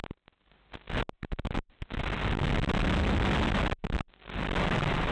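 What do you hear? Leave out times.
Loud, steady hiss of static from an analog FPV video link's audio channel, broken by several sudden brief dropouts.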